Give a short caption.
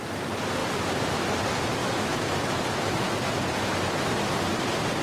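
Shallow creek water running steadily, with scattered small bird chirps.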